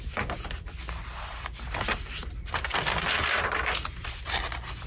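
Paper pages of a handmade journal being handled and turned, rustling and crinkling in short bursts, the loudest swish about three seconds in.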